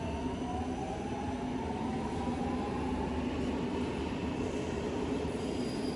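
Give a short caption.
Milan M1 metro train pulling out of the station: the traction motors whine in several rising tones as it accelerates, over the steady rumble of the wheels on the rails.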